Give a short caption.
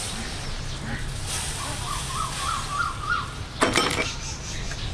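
Chickens clucking and calling, with several loud knocks and clatters.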